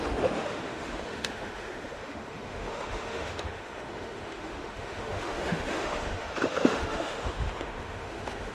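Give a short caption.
Small sea waves washing in over a pebble and rock shore, swelling and ebbing.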